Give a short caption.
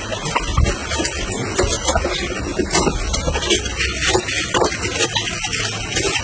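Knife slicing red onions on a wooden chopping block: irregular clicks of the blade meeting the wood, with a couple of sharper knocks.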